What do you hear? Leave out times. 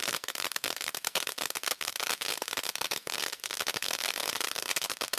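Smiley Face Fountain ground firework burning, giving a dense, continuous crackle as it sprays sparks.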